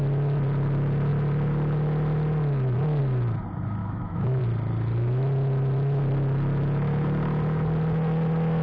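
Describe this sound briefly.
Yamaha Vixion Advance's 150 cc single-cylinder four-stroke engine running through a B-Pro5 Alpha Edition aftermarket exhaust while riding.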